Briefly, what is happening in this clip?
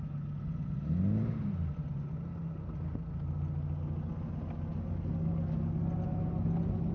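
Vintage Alvis car engines running at idle.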